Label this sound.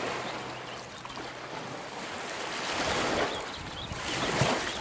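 waves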